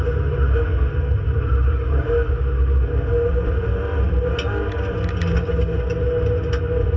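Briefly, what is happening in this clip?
Renault Clio Sport 2.0 182's 2.0-litre four-cylinder engine heard from inside the cabin at racing pace, its pitch rising and falling again and again as it is driven hard through the circuit.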